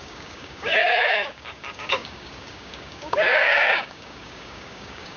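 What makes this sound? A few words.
goat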